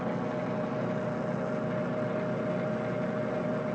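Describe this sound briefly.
Metal lathe running steadily on its motor and belt drive, a constant hum and whir while thread-cutting passes are taken.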